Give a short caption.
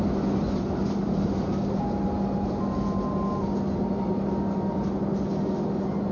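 Diesel-locomotive-hauled passenger train rolling slowly past on the adjacent track, its coaches running by close at hand with the wheels clicking over the rail joints.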